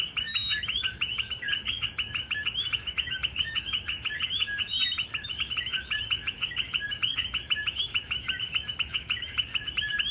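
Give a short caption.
Night chorus of common coquí frogs: many two-note "co-kee" calls repeating rapidly and overlapping, over a constant high-pitched whine.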